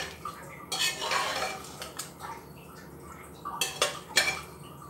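A ladle stirring thick rajma and egg curry in a pot, scraping along the pot, with a few sharp knocks against the pot about four seconds in and again at the end.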